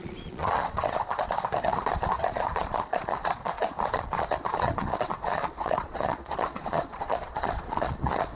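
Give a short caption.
Horses' hooves clip-clopping on a tarmac lane as a group of horses walks, a fast, steady run of sharp hoof strikes from several animals.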